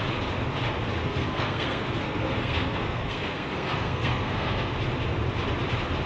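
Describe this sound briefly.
Heavy thunderstorm rain and high wind: a steady roar, with dense pattering of drops striking the window glass.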